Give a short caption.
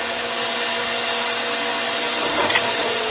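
A steady machine hum and hiss, with light clicks and taps from plastic pipe fittings and a small can being handled.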